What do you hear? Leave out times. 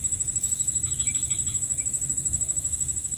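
Outdoor ambience: a steady high-pitched whine over a low rumble.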